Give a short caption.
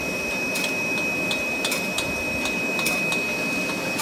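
Wine bottle rinsing, filling and capping monoblock machine running: a steady mechanical whir with a constant high whine, and scattered clicks and clinks as the glass bottles pass through the star wheels.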